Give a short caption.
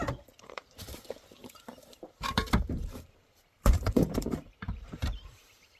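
Scattered knocks and thuds of concrete blocks and wooden pallets being shifted, the loudest sounds.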